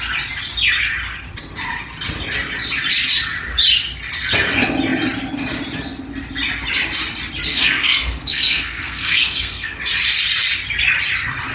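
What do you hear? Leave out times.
Pacific parrotlet giving short, high chirps and squawks over and over, in clusters with brief gaps.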